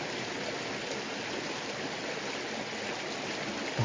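A creek running steadily, with a single brief low thump near the end.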